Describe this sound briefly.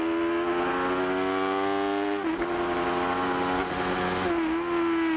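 Aprilia RSV4's V4 engine at high revs, pulling hard through the gears with three quick upshifts.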